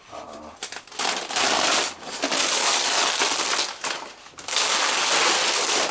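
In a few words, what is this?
paper rustling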